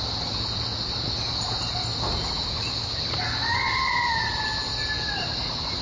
Shuishang Ln., Puli Township - A small village in the morning
A small village in the morning, Bird calls, Crowing sounds, Dogs barking
Zoom H2n MS+XY